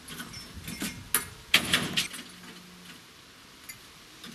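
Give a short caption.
Metal clanking and rattling as the chains and ratchet straps holding a tractor down are undone on a steel trailer deck. Several sharp clanks.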